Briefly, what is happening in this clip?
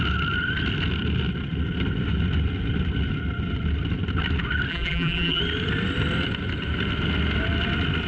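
Electric motor and geartrain of a Tamiya Madcap RC buggy whining as it drives, with heavy rumble from its tyres and chassis on rough tarmac, picked up by a camera clamped to its bumper. The whine rises in pitch several times as the car speeds up.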